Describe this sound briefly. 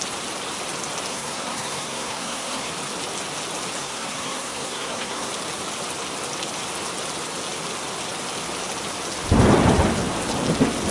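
Heavy rain falling steadily on a lake, an even hiss.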